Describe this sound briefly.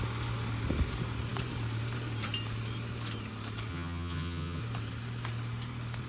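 Diesel engine running with a steady low hum, and footsteps on dry dirt.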